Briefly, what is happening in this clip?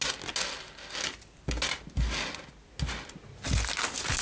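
Small plastic zip bags crinkling as stainless steel ball chains are pulled out and laid on a wooden table, the chains rattling; the handling comes in irregular bursts with short pauses.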